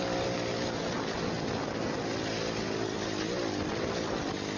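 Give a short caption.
Motorcycle engine heard from on board as it is ridden.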